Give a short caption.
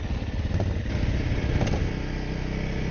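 Brand-new Honda CRF300L Rally's single-cylinder engine running on its stock exhaust as the bike is ridden slowly.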